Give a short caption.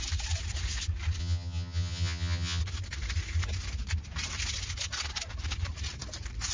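A metal motorcycle tail tidy bracket being hand-sanded with sandpaper.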